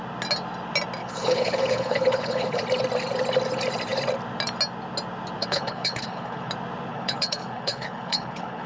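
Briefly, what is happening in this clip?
Airbrush being cleaned.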